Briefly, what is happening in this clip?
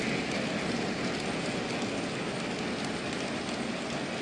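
Three-rail O-gauge model train of Union Pacific passenger cars rolling past on the layout track.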